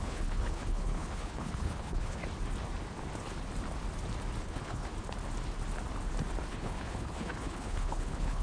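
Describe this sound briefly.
Steady rain falling on pavement and foliage: an even rush with many scattered single drops ticking sharply close by.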